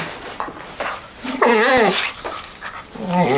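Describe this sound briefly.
Two dogs playfighting, trading drawn-out whines and growls in separate bouts with short quiet gaps.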